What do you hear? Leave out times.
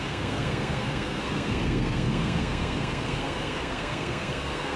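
Heavy rain pouring steadily onto trees and buildings: an even, unbroken hiss.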